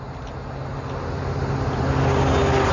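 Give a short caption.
A diesel locomotive approaching and passing through at speed.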